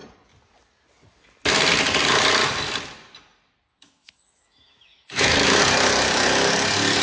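Cordless impact wrench hammering bolts home on a tow hitch, in two bursts: a short one of about a second and a half, then a longer one.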